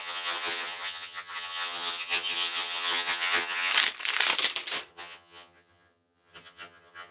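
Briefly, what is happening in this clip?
Thin plastic keyboard membrane sheets crinkling and rustling as gloved hands handle and peel them.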